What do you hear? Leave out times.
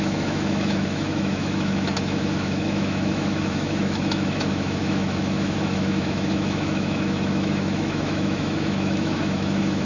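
Allis-Chalmers G tractor's rear-mounted four-cylinder gasoline engine running at a steady speed while the tractor drives along.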